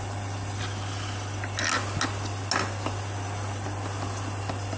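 A few sharp metal clicks and clinks as bolts are fitted by hand into the rear lower arm bush bracket under a Mk5 VW Golf. The clicks come about two seconds in and again just under three seconds in, over a steady low hum.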